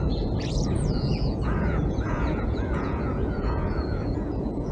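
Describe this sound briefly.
European robin singing: short, thin, high warbling phrases, one after another with brief pauses, over a steady low background rumble.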